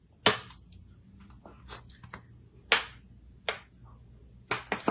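Handling sounds of a plastic squeeze bottle of liquid detergent and a metal spoon over a plastic funnel: a few sharp, separate clicks a second or more apart with fainter ticks between, then a quick run of clicks near the end.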